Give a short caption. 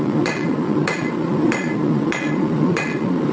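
Hand hammer forging a red-hot 1095 carbon-steel knife blade on an anvil.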